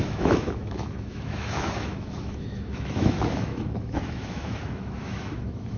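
Sheets of stretchy latex rubber being handled and shifted, giving a few soft rubbing swishes, the strongest about half a second, one and a half and three seconds in.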